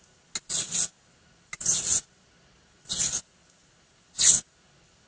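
Grip tape being pulled off its roll and wound around a PVC pipe handle: about five short, scratchy rasps, roughly one a second, each a stretch of tape peeling free.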